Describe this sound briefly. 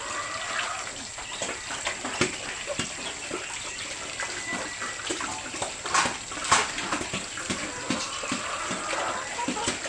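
Farrowing-pen sounds: a sow at the feed trough of her metal crate.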